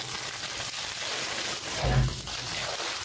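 Clear plastic wrapping crinkling and rustling as a bouquet of artificial flowers is unwrapped by hand, with a brief low bump about two seconds in.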